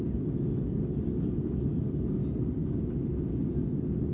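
Steady low rumble of engine and airflow noise heard inside an Airbus A320 passenger cabin.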